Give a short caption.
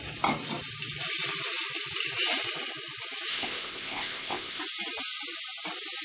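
Sliced onion sizzling in hot oil in an aluminium pressure cooker, stirred with a metal slotted spoon that scrapes the pot now and then.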